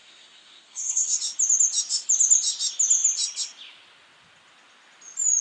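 A tit singing: a high, falling note followed by a lower note, the two-note phrase repeated four times over about three seconds, then starting again near the end.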